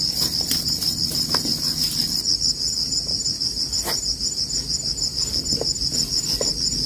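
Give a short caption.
Insects trilling in a steady, rapidly pulsing high drone, with scattered soft rustles and snaps of peanut plants being pulled up by hand.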